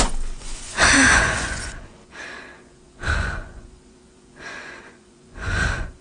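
A woman straining and breathing hard: a sharp intake of breath, then a loud strained exhale with a short grunt, followed by four quieter, spaced-out puffs of breath. These are acted effort noises of someone trying to haul herself up off the floor.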